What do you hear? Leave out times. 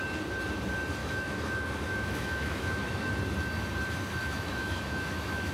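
Freight train of tank cars rolling past: a steady rumble of steel wheels on the rails, with a steady high-pitched tone over it.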